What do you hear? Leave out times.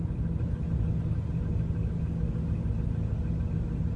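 Heavy crane truck's diesel engine running steadily at a constant speed, a low, even hum.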